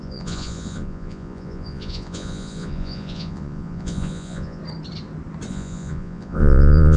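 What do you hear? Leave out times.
Air-ride suspension raising the car in short steps.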